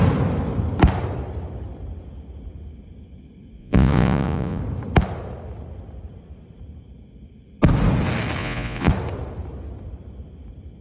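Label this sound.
fireworks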